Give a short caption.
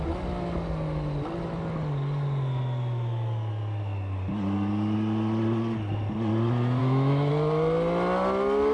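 Triumph Street Triple 765 RS three-cylinder engine accelerating hard through the gears, its pitch climbing and breaking off briefly at each upshift.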